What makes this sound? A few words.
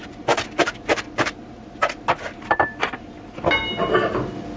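knife chopping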